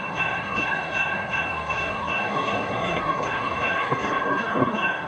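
A bell ringing steadily, about two to three strikes a second, over the rumble of an approaching Union Pacific freight train.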